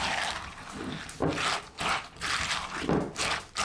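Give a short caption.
Spatula stirring cornflakes through melted chocolate in a ceramic bowl: irregular scraping strokes against the bowl, with the flakes crunching and rustling.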